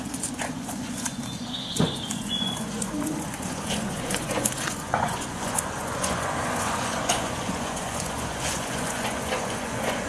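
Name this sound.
car engine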